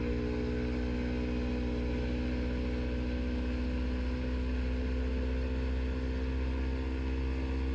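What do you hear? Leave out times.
2000 Johnson 50 hp outboard motor opening up from slow speed.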